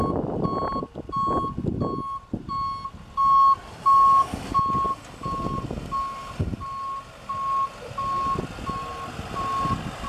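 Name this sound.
backup alarm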